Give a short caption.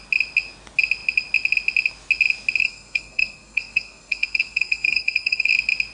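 Gamma-Scout Geiger counter's ticker beeping rapidly and irregularly, one short high chirp for each detected pulse, so many that they crowd into a dense crackle with brief gaps. It is counting radiation from a pitchblende (uranium ore) sample set on its detector: a high count rate.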